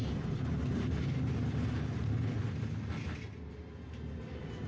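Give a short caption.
STOAG NF6D low-floor tram running between stops, heard on board: a steady deep rumble of wheels on rail.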